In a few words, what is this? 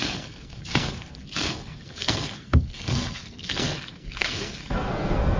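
water splashing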